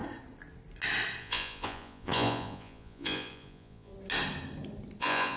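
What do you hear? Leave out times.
Steel spoon stirring diced boiled potatoes in a glass bowl, repeatedly clinking and scraping against the glass in irregular sharp strokes.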